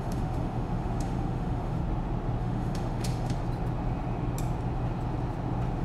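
A few scattered light clicks and taps from a drone frame and its small parts being handled, over a steady low hum.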